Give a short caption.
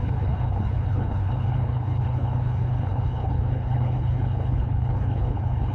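SRT Red Line electric commuter train running at steady speed, heard from inside the carriage: an even, continuous low rumble with rolling noise on top.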